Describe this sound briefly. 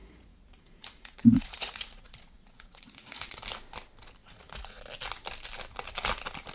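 A trading-card pack wrapper being torn open and crinkled.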